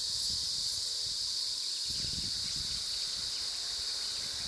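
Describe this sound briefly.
Roadside outdoor ambience: wind buffeting the microphone, vehicle engines running nearby, and a steady high-pitched drone throughout.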